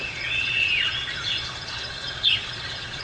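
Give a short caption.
Songbirds chirping and singing, many short high notes rising and falling and overlapping in a busy chorus.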